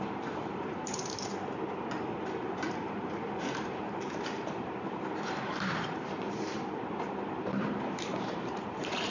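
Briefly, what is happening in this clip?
A cardboard shipping box being opened: a utility knife slitting its packing tape and the cardboard flaps pulled apart, heard as several sharp scrapes and rips over a steady background hum.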